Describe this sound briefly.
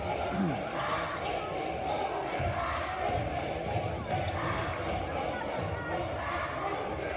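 A basketball being dribbled on a hardwood gym floor during play, with repeated bounces over the continuous murmur and calls of a crowd in the bleachers.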